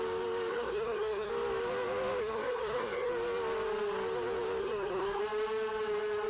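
ZMR250 racing quadcopter's brushless motors and propellers whining steadily in flight, the pitch wavering up and down between about one and a half and three and a half seconds in.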